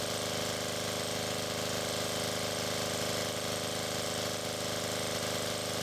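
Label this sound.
water pump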